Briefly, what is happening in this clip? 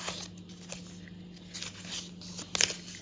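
Pages of a small paper booklet being handled and turned: soft rustles with a few sharp paper snaps, over a steady low hum.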